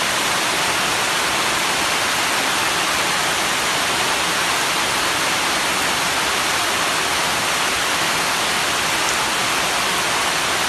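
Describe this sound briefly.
Steady rain falling on leaves, an even hiss with no single drops or thunder standing out.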